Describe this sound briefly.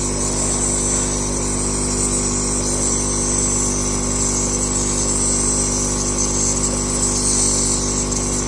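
Nebulizer air compressor running with a steady hum, with a constant hiss of air and aerosol above it.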